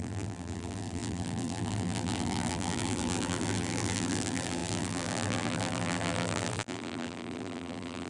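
Drag race car engines running loudly at idle as the cars roll along. After a sudden cut about six and a half seconds in, an engine revs up and down near the end as a car starts a burnout.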